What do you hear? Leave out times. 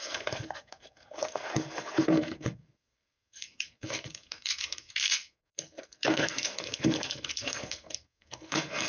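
A cardboard parcel being unboxed: a box cutter slitting the packing tape and the cardboard flaps pulled and handled, in irregular bursts with sharp clicks.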